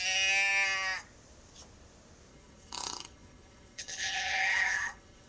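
Doe bleat can call (Primos 'The Can') turned over twice, giving two drawn-out bleats about four seconds apart. A short breathy puff sounds between them.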